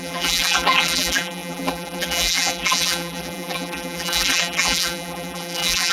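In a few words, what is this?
bore brush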